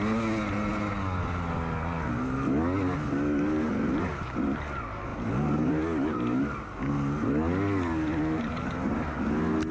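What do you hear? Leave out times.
Dirt bike engine revving up and dropping back over and over.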